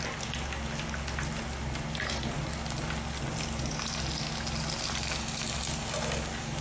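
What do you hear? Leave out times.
Hot oil sizzling and crackling in a frying pan as prawn crackers fry, with scattered sharp clicks from metal tongs handling the crackers, over a steady low hum.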